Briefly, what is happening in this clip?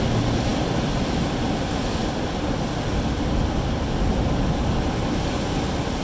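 Surf washing over a rock shelf, with a steady low rumble of wind on the microphone.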